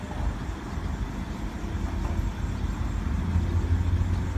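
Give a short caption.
Nissan forklift running as it is driven with a load.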